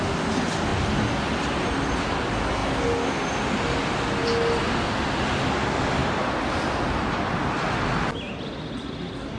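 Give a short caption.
Road traffic going by.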